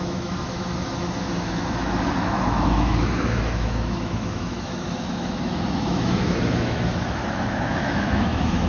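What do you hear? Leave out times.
Road traffic.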